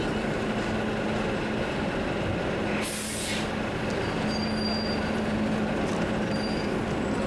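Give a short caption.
City buses and a tram running through a busy junction.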